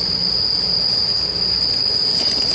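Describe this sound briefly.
A cricket chirping in one steady, unbroken high-pitched trill.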